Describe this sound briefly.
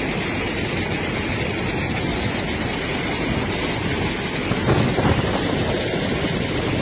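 Muddy floodwater rushing down a flooded wadi after heavy rain.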